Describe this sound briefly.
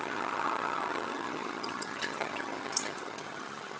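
Light clicks and taps of small metal parts being handled as a Keihin VB carburettor's float and needle are fitted.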